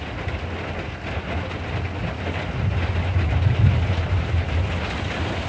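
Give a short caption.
Steady rain falling on the forest canopy and ground, an even hiss of drops.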